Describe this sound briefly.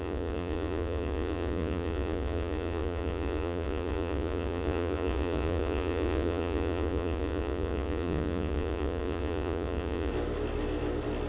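Heat pump outdoor unit's compressor running with a steady, rough, horrible-sounding mechanical noise, 'like it's full of rocks'. It draws only 3.6 amps and is barely pumping, which the tech takes for an internal mechanical failure of the compressor.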